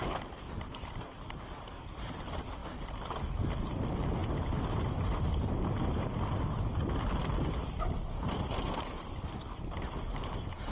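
A RAAW Madonna mountain bike descending a dirt trail at speed: heavy wind buffeting on the action camera's microphone, tyres rolling on dirt, and the bike rattling with scattered clicks over the bumps.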